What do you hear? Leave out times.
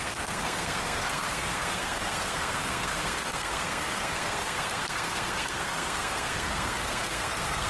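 Steady rain falling, a continuous hiss with the fine patter of individual drops.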